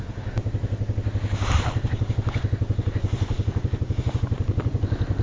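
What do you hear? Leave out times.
Yamaha WR155R's single-cylinder engine idling with a steady, fast pulse.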